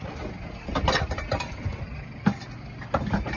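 A boat's engine running, with several sharp knocks about a second and a half apart.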